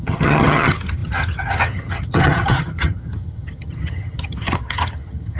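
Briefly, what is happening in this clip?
Cardboard gift box and candy-bar wrappers being handled.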